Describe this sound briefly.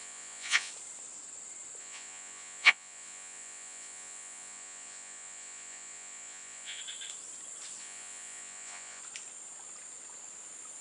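Steady, high-pitched drone of insects.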